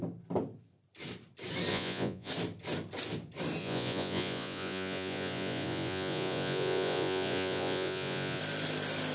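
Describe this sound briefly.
Catpower 4226 cordless impact wrench driving a screw into hard wood. It starts with a few short trigger pulses.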